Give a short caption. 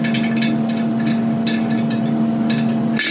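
Steel parts of a home-made gas-torch circle cutter clinking and tapping against a steel tractor wheel rim as they are fitted into its centre hole.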